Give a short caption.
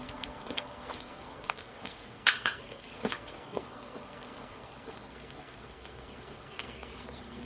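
A chicken calling.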